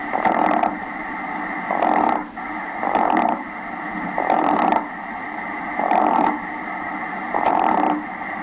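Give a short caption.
EMG amplifier loudspeaker playing a classic myokymic discharge.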